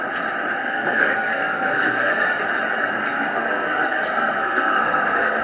Sound effects > Vehicles
tram sounds emmanuel 15
23, line, tram